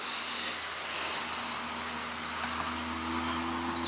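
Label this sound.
crow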